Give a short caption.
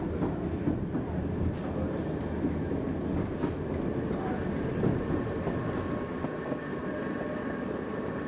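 Narrow-gauge (760 mm) railway coaches rolling through curves, heard from on board.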